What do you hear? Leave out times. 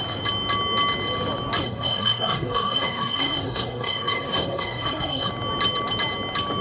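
San Francisco cable car bell rung by hand in fast, rhythmic contest patterns, a bright ringing tone sustained between the strikes.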